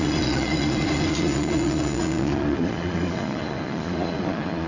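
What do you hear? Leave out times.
KiHa 110 diesel railcar.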